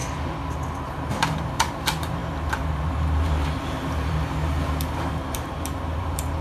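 Scattered light clicks and taps of rOtring Isograph technical pens being handled and fitted into the insert tray of their case, with a steady low hum underneath.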